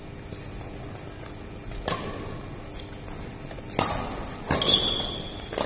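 Badminton rally: rackets striking a shuttlecock, about four sharp hits one to two seconds apart, the loudest about four seconds in, with a brief shoe squeak on the court floor near five seconds.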